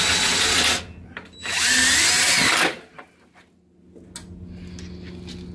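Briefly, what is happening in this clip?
DeWalt cordless drill driving screws into a screen door's mounting channel.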